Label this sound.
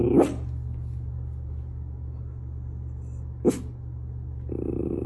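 dog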